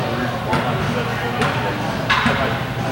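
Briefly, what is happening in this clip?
Indistinct voices talking in a large hall, with a few sharp knocks.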